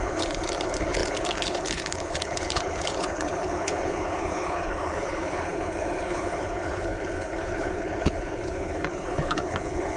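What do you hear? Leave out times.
Jetboil camping stove's gas burner running with a steady roar as it heats water.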